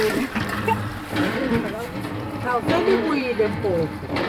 Lupane, Zimbabwe - At the borehole…
On the way, we are passing a few homesteads, getting drawn into conversations, and then joined on the way to the borehole, where some other women from the village are already busy pumping... It’s a “heavy borehole” the women say, the water only comes slowly, reluctantly and after much labour of four women pumping…